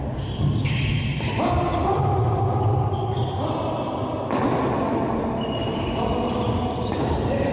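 Badminton rackets smacking the shuttlecock about once a second during a rally, with players' footfalls on the court, echoing in a large hall. Steady held tones that shift pitch every second or so run underneath.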